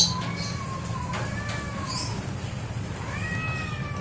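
Two cats in a standoff, growling at each other: a couple of short, loud hisses at the start, then three drawn-out, wavering yowls, the last rising and falling near the end.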